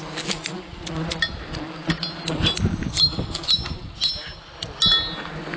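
Wild honeybees buzzing in a steady swarm hum around their nest, with many sharp clicks and knocks over it.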